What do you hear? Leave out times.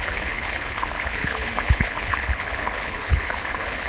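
Chicken and potato colombo curry simmering in a pan, the sauce bubbling with a steady hiss and scattered small pops.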